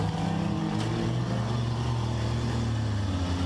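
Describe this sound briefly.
Front-wheel-drive stock race car's engine, heard from inside the stripped cockpit. It revs up and drops back over and over.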